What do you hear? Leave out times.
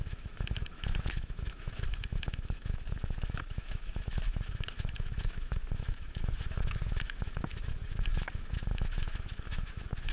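Mountain bike riding down a rough, stony dirt trail: heavy wind rumble on the microphone with many quick clicks and rattles from the tyres over stones and the bike's chain and frame.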